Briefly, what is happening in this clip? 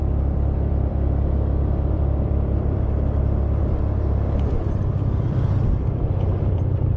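A motor scooter's engine running steadily while riding.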